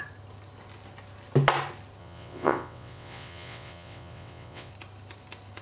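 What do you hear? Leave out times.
Small clicks and taps of an oil bottle and a seasoning container being handled over a ceramic baking dish.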